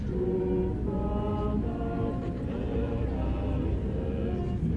Some ambient sound from a sunny day at the beginning of autumn in the park. Lots of nice variation of sounds, people talking, walking, kids playing, birds, and a choir practicing.
Recorded using the internal XY + Omni mics on the Roland R26
1 September 2020, 18:45